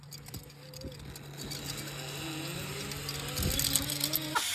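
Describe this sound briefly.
Zip-line trolley running along a steel cable as riders slide over, a whirring hum with rising whines.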